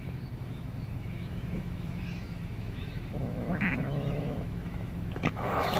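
Cats just after mating: a short pitched yowl about three and a half seconds in, then sharp hissing bursts near the end.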